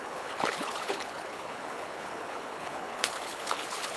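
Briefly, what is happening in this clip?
Hooked fish splashing and thrashing at the surface of a calm stream in several short, sudden bursts while it is played on a fly rod, over a steady hiss of water.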